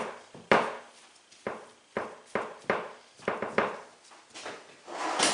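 Hands patting and pressing a ball of pastry dough flat into a disc on a marble pastry board: a run of soft, irregular slaps and taps, about two a second.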